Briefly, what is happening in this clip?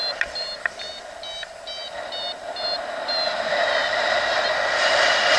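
Airflow rushing past a paraglider in flight.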